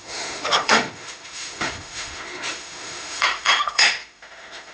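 China plate clinking against a stone counter as it is set down: a knock about a second in, then three sharp, ringing clinks close together near the end.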